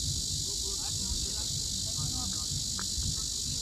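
Steady high-pitched insect chorus over a low rumble, with faint distant shouts of players.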